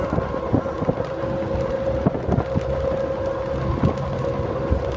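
Vintage trolley running at speed on light-rail track, heard through an open window: a steady rumble of wheels on rail under a steady whine, with a few sharp clicks from the track.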